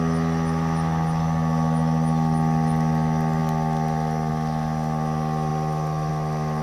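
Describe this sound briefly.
Federal Signal STH-10 outdoor warning siren, with a Valley motor, winding down after its 2-minute alert. It sounds a low, many-toned chord that slowly falls in pitch, swelling gently in loudness.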